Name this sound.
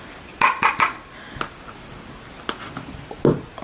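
makeup brush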